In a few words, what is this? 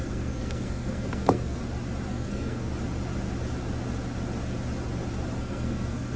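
pliers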